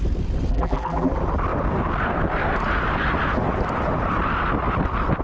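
Wind rumbling on the microphone and the rattle of a cyclocross bike being ridden over rough ground, with a steady rushing hiss from about a second in until near the end.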